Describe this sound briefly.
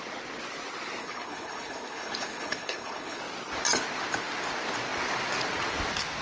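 Eggs being cracked into a steel mixing bowl over a steady hiss.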